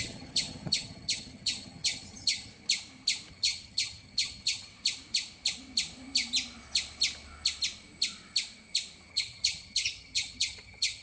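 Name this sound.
squirrel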